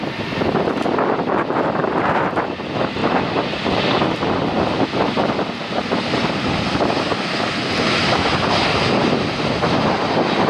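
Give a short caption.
Airbus A350-900's Rolls-Royce Trent XWB turbofans spooling up to takeoff thrust.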